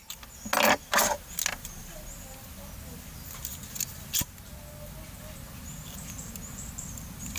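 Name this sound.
scissors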